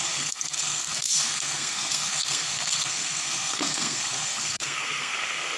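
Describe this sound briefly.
Steady rush of a shallow stream, with scattered sharp snaps and knocks of dry sticks being broken and stacked on rock.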